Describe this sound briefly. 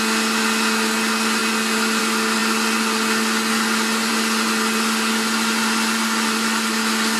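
Countertop blender mixing a cake batter of eggs, sugar, oil and margarine.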